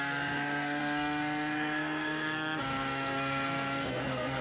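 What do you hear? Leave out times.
Renault R25 Formula 1 car's 3.0-litre V10 at full racing revs.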